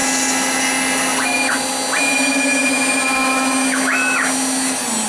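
6040 CNC router running: the spindle holds a steady whine while the stepper motors whine through three quick traverses, one short, one long, one short, each rising and falling in pitch. Near the end the spindle spins down with a falling pitch.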